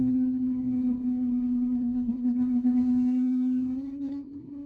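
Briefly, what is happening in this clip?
Jet airliner cabin noise from a seat over the wing: a loud, steady engine and rolling rumble while the plane is on the ground.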